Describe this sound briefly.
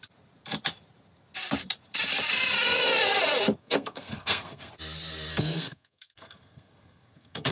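Cordless drill running in several short bursts with a steady motor whine, drilling holes through a sliding closet door's bottom track, with clicks and knocks of handling between the bursts.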